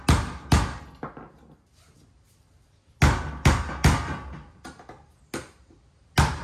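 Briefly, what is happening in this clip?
A hammer driving a screwdriver against the metal lock ring on a plastic fuel tank, to turn the ring tight over a new fuel pump assembly.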